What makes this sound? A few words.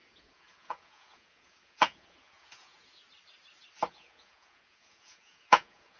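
chopping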